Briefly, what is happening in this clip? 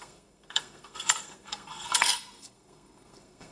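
Small metal clinks and clatter as the steel mounting bracket of a Raijintek Tisis CPU heatsink is set into place between its fin towers.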